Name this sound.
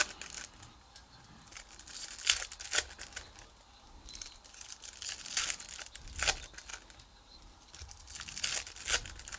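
card pack wrapper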